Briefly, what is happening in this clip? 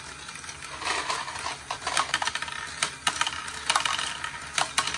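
LEGO Great Ball Contraption stepper module running: small plastic LEGO balls clicking and clattering as the motor-driven steps lift them, over a steady mechanical hum.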